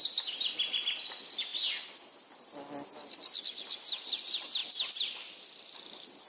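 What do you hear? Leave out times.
Songbirds singing repeated short, rapid trilled phrases.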